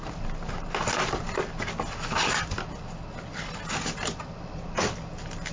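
Trading cards being handled and flipped through by hand: irregular soft rustles and sharper card clicks, the sharpest about a second in.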